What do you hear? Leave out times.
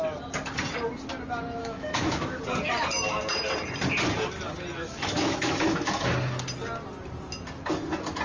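Indistinct voices of several people talking, with scattered metallic clicks and clanks as an ammunition belt is handled at a deck-mounted heavy machine gun.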